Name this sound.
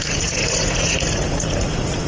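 water pouring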